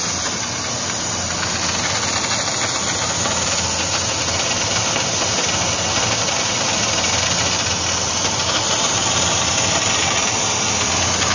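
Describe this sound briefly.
Oxy-fuel cutting torch on a Buggo portable flame-cutting carriage, hissing steadily as its jet cuts through steel plate, with a steady low hum underneath.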